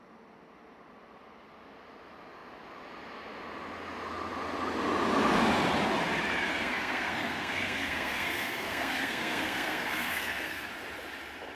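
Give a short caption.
Deutsche Bahn Intercity train, an electric locomotive hauling coaches, passing close by at speed.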